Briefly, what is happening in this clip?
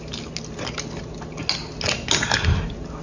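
Close-up eating of black mussels.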